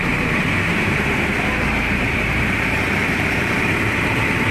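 Steady rush of air with a low rumble underneath, the airflow of a car paint spray booth.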